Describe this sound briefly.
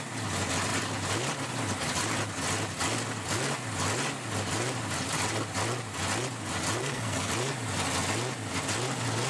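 Chevy 4x4 mud race truck's engine running while warming up, its note swelling and dipping in a steady, even rhythm.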